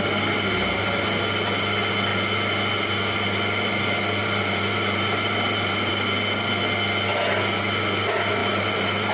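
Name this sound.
potter's wheel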